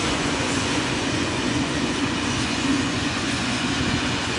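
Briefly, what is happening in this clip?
Locomotive-hauled SNCF passenger train passing close by with a steady hum.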